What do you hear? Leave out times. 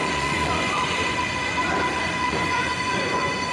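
R142A subway train pulling into an underground station, its steel wheels squealing in a long steady high-pitched squeal and knocking over the rail joints.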